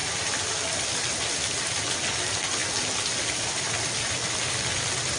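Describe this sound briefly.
Steady rain falling on a wet gravel yard and a puddle, with a stream of water splashing into the puddle.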